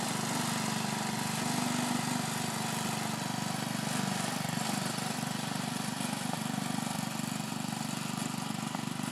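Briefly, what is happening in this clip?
Small go-kart engine running steadily as the kart drives laps on grass, an even drone with little change in pitch.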